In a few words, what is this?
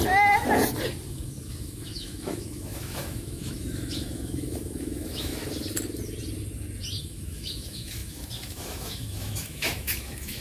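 dog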